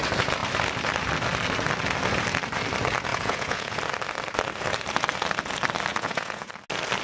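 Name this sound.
firecrackers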